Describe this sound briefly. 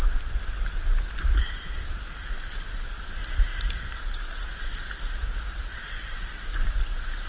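Sea water lapping and sloshing around a head-mounted GoPro in its waterproof housing at the surface. It comes through as a steady, uneven deep rumble with small splashes and ticks.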